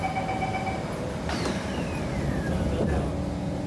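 Kawasaki C151 electric train running, heard from on board over a steady rumble: a high whine falls steadily in pitch from about one and a half seconds in, and a short thump comes about three seconds in.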